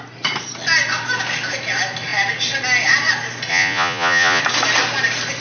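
A wooden spoon stirring cooked elbow macaroni in a glass baking dish, with repeated scrapes and knocks of the spoon against the glass.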